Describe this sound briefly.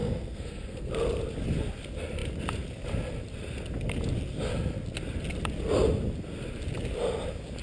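Cross-country skis gliding over a snowy trail: a steady low rush.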